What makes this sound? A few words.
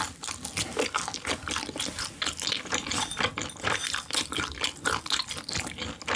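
chewing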